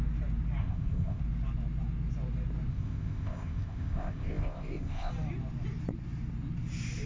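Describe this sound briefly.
Inside a diesel multiple-unit passenger train under way: a loud, steady low rumble of the engine and the running gear on the track.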